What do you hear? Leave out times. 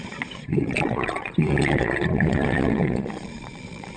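A scuba diver breathing underwater through a regulator.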